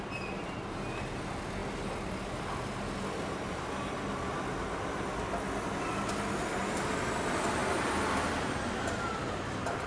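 AgustaWestland AW139 helicopter air-taxiing low, heard from a distance: a steady rush of turbine and rotor noise with a low hum and a faint whine that rises and falls, loudest about seven to eight seconds in.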